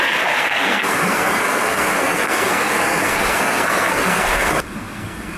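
Creek water rushing over rocks in a small cascade, a steady noisy rush. It eases about half a second in and drops suddenly to a quieter flow about four and a half seconds in.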